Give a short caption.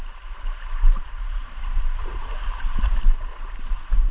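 River water flowing over rocks, a steady rushing.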